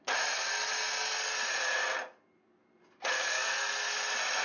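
Gear-reduction starter motor of a Mitsubishi Chariot spinning freely in two bursts of about two seconds each, with a steady high whine. Its drive gear is not turning the flywheel ring gear, so the engine stays still: a sign of a faulty starter drive, which the mechanics blame on the starter.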